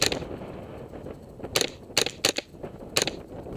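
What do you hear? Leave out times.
Semi-automatic AR-15 with a CMMG .22 LR conversion kit firing a string of about twenty sharp shots, some single and some in quick runs of two to four.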